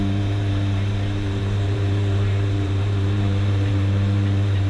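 Short Skyvan's twin turboprop engines and propellers droning steadily, heard from inside the cabin: a constant low hum with steady higher tones above it.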